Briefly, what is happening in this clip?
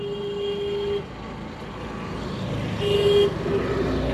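Road traffic.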